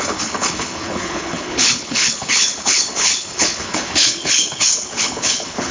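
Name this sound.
train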